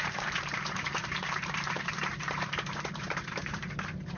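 A cabin full of passengers applauding, many hands clapping at once, dying away about four seconds in, over the aircraft cabin's steady low hum.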